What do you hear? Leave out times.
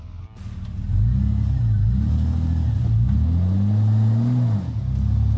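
Jeep Cherokee XJ engine revving up and down as it crawls over rocks.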